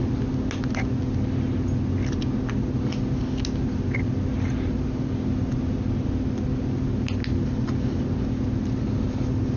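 A few sharp metallic clicks from a surgical needle driver being locked, released and handled while suturing, with a close pair of clicks about three-quarters through. A steady low hum runs underneath.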